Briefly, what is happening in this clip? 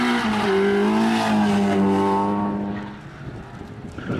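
Rally cars passing one after another on a special stage, one of them an Opel Corsa. Each engine revs hard, climbing and dropping in pitch through gear changes, in three loud passes with quieter spells between.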